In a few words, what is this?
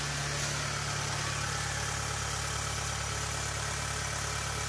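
diesel engine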